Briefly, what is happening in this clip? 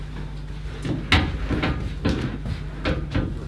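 Irregular short rustles and soft knocks from a padded treatment table and its cover as a person sits down and shifts on it, over a low steady hum.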